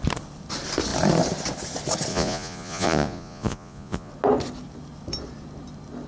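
A glass mercury vapor flood bulb being lifted out of its cardboard box: cardboard rustling and scraping, a few clicks, and a sharper knock with a brief ring about four seconds in.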